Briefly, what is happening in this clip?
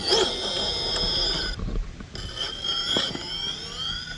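RC rock crawler's 2000kv brushless motor and gear transmission whining as it crawls over boulders, the whine rising and falling with the throttle.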